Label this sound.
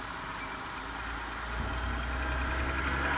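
car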